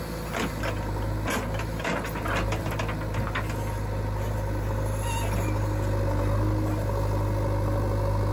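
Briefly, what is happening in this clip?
JCB 3DX backhoe loader's diesel engine running steadily while the backhoe arm digs.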